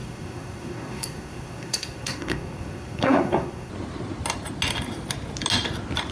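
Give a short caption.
Small metal parts of a Crosman 102 air rifle's repeating mechanism clicking and tapping as they are fitted back into the receiver by hand: a dozen or so scattered light clicks.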